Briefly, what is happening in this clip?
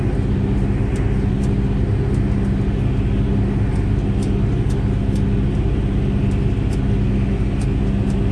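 John Deere tractor engine running at a steady speed under load while mowing hay, heard from inside the cab as an even, unbroken drone.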